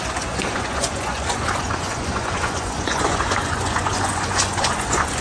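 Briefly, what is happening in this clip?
Footsteps crunching on wet gravel: irregular crunches and small ticks over a steady outdoor hiss.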